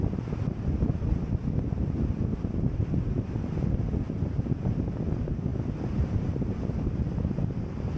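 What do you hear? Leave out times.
Wind buffeting the microphone of a car driving along a highway, with road noise underneath: a steady, loud, low rumble with no breaks.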